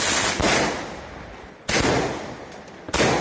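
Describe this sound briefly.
Consumer firework battery (multi-shot cake) firing a rapid, loud run of launches and overhead bursts, the bangs and crackling densely overlapping.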